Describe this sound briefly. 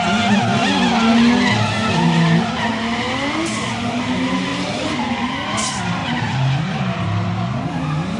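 Two drift cars sliding in tandem: their engines rev up and down hard over the squeal and scrub of skidding tyres.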